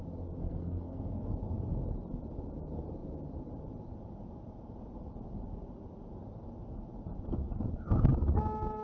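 Car interior noise, a low engine and road rumble while driving, then near the end a sudden loud burst of noise followed by a car horn sounding one steady honk of about a second.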